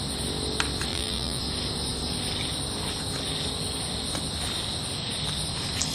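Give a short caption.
A steady chorus of night insects, a high continuous trill, with a few soft taps as playing cards are shuffled and laid on a stone floor.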